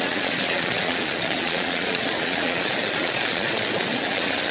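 Steady rushing of a small river's flowing water.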